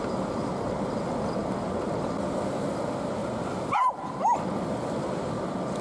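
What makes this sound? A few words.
dog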